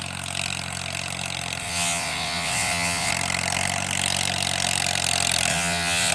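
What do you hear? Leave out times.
1958 Farmall 350 tractor's four-cylinder gas engine running steadily, growing louder as the tractor approaches.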